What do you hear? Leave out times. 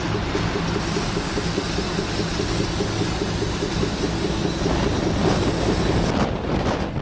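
ALn 663 diesel railcar running along the line, a steady engine drone under the rush of air and track noise from an open window.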